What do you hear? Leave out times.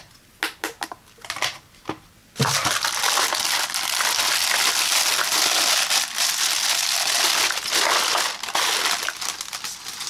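Plastic parts of an electric egg cooker being handled, with scattered sharp clicks and taps.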